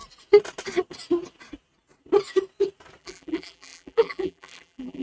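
A man's stifled laughter held in a mouthful of water: short bursts through the nose and closed lips, in several fits a second or so apart.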